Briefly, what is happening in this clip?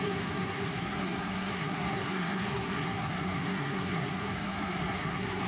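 Heavy road-construction machine's diesel engine running at a steady drone.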